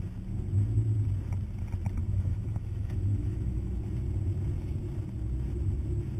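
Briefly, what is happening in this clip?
Hummer driving slowly over a rough dirt track: a low engine and drivetrain rumble, its revs rising and falling gently.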